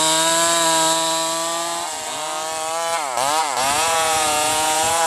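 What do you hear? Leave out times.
VTS MS 381 two-stroke chainsaw ripping an acacia log lengthwise along the grain. The engine runs at full throttle with its pitch sagging and recovering as the chain loads up in the cut.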